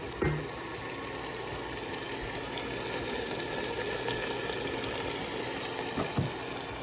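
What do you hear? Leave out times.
Minced beef and potato cubes sizzling in oil in a steel pot, frying on a low flame. A wooden spoon knocks sharply against the pot.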